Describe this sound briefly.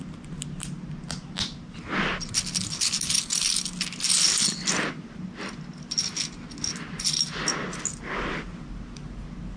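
Plastic LEGO bricks clicking sharply as they are pressed together.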